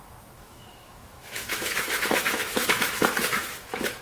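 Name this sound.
salad tossing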